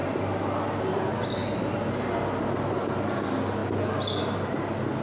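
Marker writing on a whiteboard: short, high, scratchy strokes, with the loudest about one and a half seconds in and past four seconds, over a steady low room hum.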